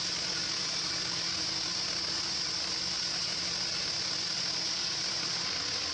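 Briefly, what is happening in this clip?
Band sawmill blade running and sawing through a trembesi (rain tree) log: a steady high whine over a low motor hum.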